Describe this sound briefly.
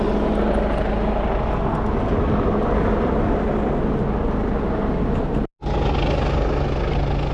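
A helicopter flying near a large ship, giving a steady, droning hum with several steady tones that fade somewhat later on.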